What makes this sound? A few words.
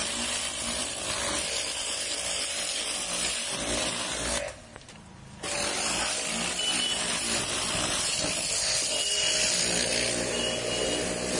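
machine motor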